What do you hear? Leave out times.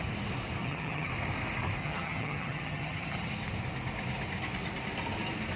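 Steady road and engine noise heard from inside a moving car's cabin.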